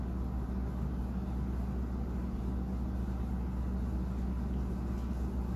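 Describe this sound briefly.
Steady low hum and rumble of background noise, with no speech.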